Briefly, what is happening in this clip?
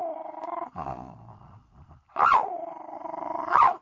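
Chihuahua growling in three long spells, each broken by one or two sharp snaps that are the loudest sounds: a small dog guarding its bone.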